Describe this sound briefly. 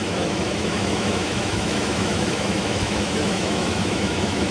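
Hand-held bamboo tube firework (tezutsu hanabi) spouting its fountain of sparks.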